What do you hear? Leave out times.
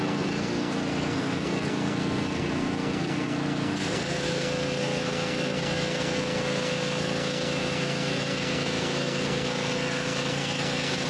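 Pressure washer's small engine running steadily under a loud spray hiss from the wand.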